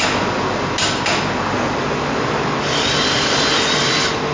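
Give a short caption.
Steel circular saw blades clink a few times as they are stacked.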